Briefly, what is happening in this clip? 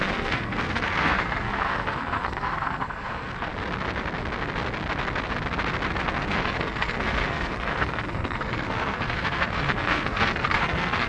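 Wind buffeting the microphone over the crackle of mountain-bike tyres rolling on a gravel track, with small knocks and rattles from bumps.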